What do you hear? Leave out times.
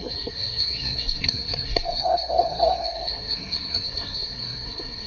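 Mosquito whining steadily, its buzz wavering, over intermittent chirping of night insects.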